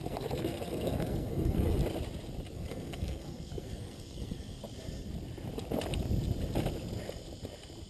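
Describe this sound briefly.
Mountain bike riding down a dirt trail, heard from a camera carried on the bike or rider: wind rumbling on the microphone in swells, with tyres on dirt and scattered sharp clunks and rattles of the bike over bumps and roots.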